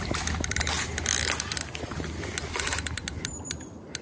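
A carp rod and reel being handled and the reel wound while playing a hooked fish: irregular sharp clicks and rattles over a low steady hum that stops about three seconds in.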